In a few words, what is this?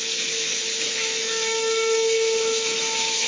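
rain and siren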